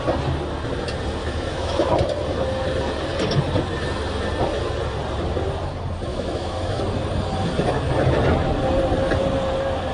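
Komatsu PC500LC excavator's diesel engine running under load with a faint steady whine as it dumps a bucket of earth into a dump truck, swings and digs. A few sharp knocks about two seconds in, then more near three and a half seconds, as the earth and rocks hit the truck bed.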